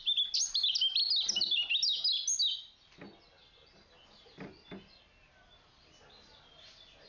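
A white-eye (kecial) songbird singing a fast, loud burst of high, rapidly changing chirps for about three seconds, then only quieter scattered chirps. A few soft thumps are also heard after the burst.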